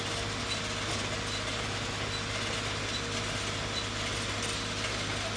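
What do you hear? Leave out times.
Tractor engine running steadily under load, pulling a John Deere 327 small square baler that is baling hay, with the baler's mechanism running along with it.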